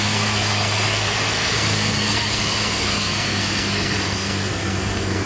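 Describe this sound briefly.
Caterpillar 3116 turbo diesel of a homebuilt F-250 monster truck running under load as the truck drives through shallow water. The engine note holds steady.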